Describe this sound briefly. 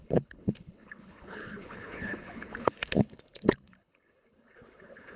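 Small sea waves sloshing and splashing against a camera held at the water surface, with several sharp splashes.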